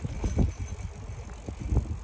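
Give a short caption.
Riding noise from a moving bicycle.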